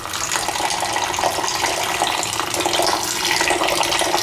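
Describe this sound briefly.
About 250 ml of water poured in a steady stream into a pan of chicken liver pieces and carrots, splashing onto the food.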